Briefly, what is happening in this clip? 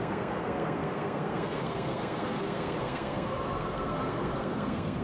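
Budd-built R32 stainless-steel subway train running loudly in an underground station.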